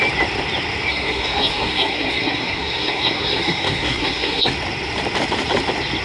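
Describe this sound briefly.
Outdoor bush ambience: a steady hiss with scattered faint short bird chirps, broken by four sharp clicks spread through it.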